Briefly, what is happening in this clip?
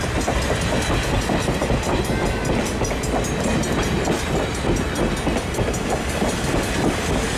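Steam-hauled heavyweight passenger coaches rolling past close by, with the clickety-clack of their wheels over the rail joints.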